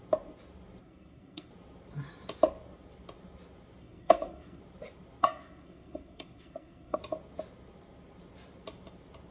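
Irregular clicks and knocks of a cooking utensil against a pan and a small container as browned ground sausage is spooned across, the two loudest knocks about halfway through.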